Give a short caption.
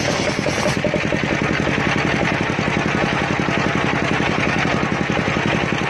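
Large circular saw bench (serkel) running and ripping a mindi log lengthwise, a steady mechanical drone of the machine with the noise of the blade in the wood.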